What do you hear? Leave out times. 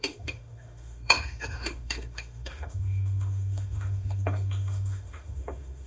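A metal fork stirring and tossing cucumber salad in a bowl, with irregular sharp clinks against the bowl.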